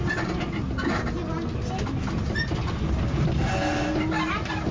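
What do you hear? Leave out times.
Outdoor ambience: a steady low rumble with scattered, indistinct distant voices.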